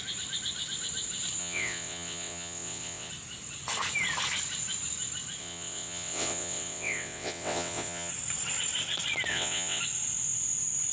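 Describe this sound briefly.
Steady high insect buzzing from crickets or cicadas.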